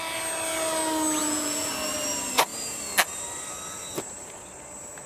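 Electric motor and propeller of an RC trainer plane running at full power through the launch, its pitch sinking steadily as the motor loses power, which the owner puts down to a flat battery. Then come two sharp knocks about half a second apart as the plane comes down, and a lighter knock a second later.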